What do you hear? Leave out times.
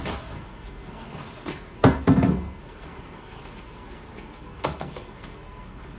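Groceries unpacked from a paper bag onto a wooden table: several dull knocks and thumps as plastic bottles and packages are set down.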